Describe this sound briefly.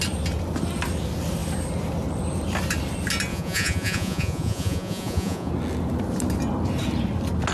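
A few sharp clicks and clinks as the motorcycle exhaust header and its heat wrap are handled during wrapping, over a steady low hum.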